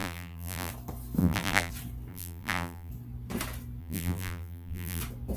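Irregular light knocks and clicks, about two a second, of things being handled in a small room, over a steady low hum.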